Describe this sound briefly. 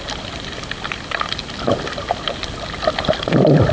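Underwater sound picked up by a submerged camera moving through shallow sea water.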